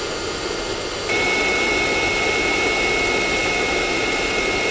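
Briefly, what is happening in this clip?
Steady machine hum and hiss, like fans running.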